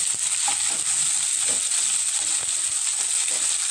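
Chopped onions sizzling in hot oil in a kadai, stirred with a wooden spatula, with a steady hiss and small scattered clicks.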